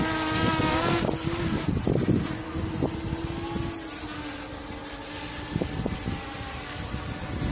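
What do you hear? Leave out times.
Dragonfly KK13 quadcopter's brushless motors and propellers buzzing in flight, the pitch wavering as it holds position and manoeuvres.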